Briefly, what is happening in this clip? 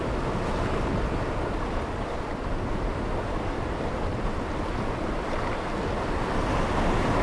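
Ocean surf churning and washing through a narrow rocky inlet, waves breaking against the rock ledges.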